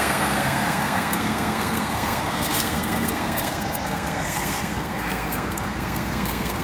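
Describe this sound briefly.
Road traffic on the adjacent street.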